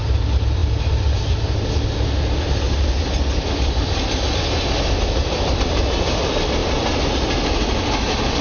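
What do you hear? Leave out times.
Union Pacific freight train led by GE diesel locomotives.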